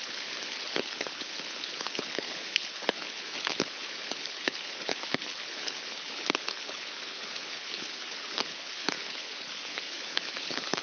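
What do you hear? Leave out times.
Steady rain pattering through woodland: an even hiss with many irregular drop ticks close by.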